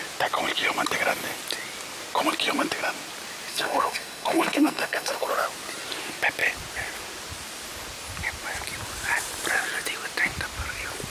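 Low whispering voices in short, broken bursts, with a few soft clicks mixed in.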